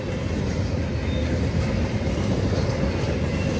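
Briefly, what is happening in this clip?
CSX intermodal and autorack freight train rolling through a grade crossing at speed, its cars' wheels clattering steadily over the rails.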